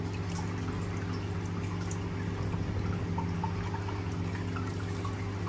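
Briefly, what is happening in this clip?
A steady low hum, with faint small ticks scattered through it.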